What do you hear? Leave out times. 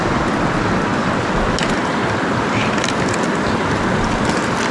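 Steady rush of flowing river water.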